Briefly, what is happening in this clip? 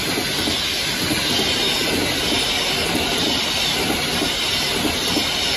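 A dual-system EP20 electric locomotive passes close by at speed.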